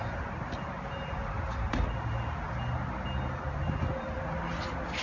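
A single sharp wooden knock on a firewood round about one and a half seconds in, over a faint steady low hum.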